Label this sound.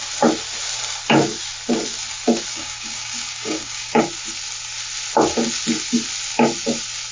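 frying food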